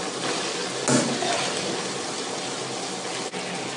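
Pan of pesto sauce sizzling steadily as wet fusilli is spooned into it from a pot of boiling water, with one sharp knock about a second in.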